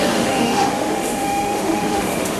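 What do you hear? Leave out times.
Vacuum cleaner running with a steady motor whine.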